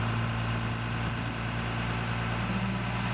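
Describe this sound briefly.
Caterpillar 3116 inline-six diesel engine of a rollback truck running steadily at idle while the PTO-driven hydraulics tilt and slide back the bed, its drone shifting slightly now and then.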